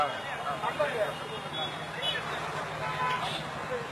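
Voices talking over a steady low hum from a running engine.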